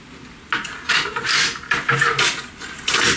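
Scattered clicks and knocks from a metal caliper and carbon feeder rods being handled on a table, the loudest cluster near the end.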